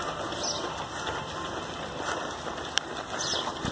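Outdoor street ambience with a few short bird calls and a single sharp click about three seconds in.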